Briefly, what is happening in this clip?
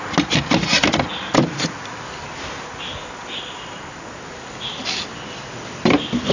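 Three bursts of sharp knocks and clatter from handling a wooden dog kennel.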